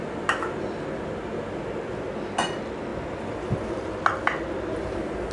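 Several light clinks and knocks of kitchen dishes, scattered and irregular, over a steady low background hum.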